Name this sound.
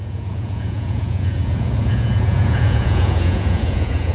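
passenger train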